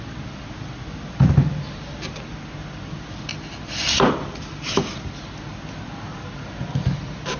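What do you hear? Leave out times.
Chef's knife slicing through peeled green papaya and knocking on a wooden cutting board.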